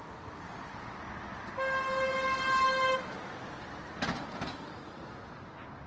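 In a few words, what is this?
car horn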